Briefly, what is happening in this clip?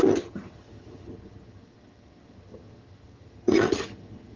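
A measuring cup scooping powdered sugar out of a plastic container and emptying it into a glass mixing bowl, knocking against them.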